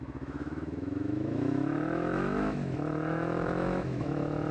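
Kawasaki GPZ500S (EX500) parallel-twin motorcycle engine accelerating hard from a junction. The revs rise steadily through first gear, then two upshifts come nearly three seconds in and again about a second and a half later. Each one drops the pitch before it climbs again.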